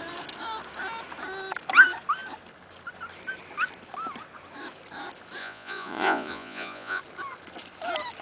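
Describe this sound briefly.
Corgi puppies whining and yipping, a steady run of short high-pitched cries.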